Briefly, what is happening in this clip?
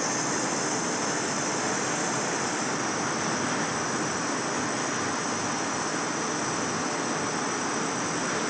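CNC lathe turning a large steel roll: a steady machining noise that does not change.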